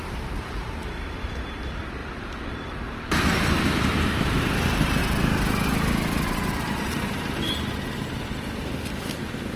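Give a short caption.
Road traffic on a highway.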